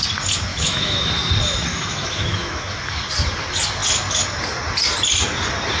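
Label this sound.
bird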